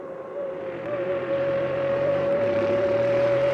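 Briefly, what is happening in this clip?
A racing motorcycle approaching at high speed on steady revs, its engine note growing louder.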